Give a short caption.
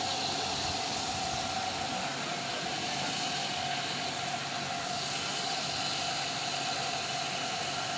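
Steady mechanical drone with a constant mid-pitched whine, unchanging.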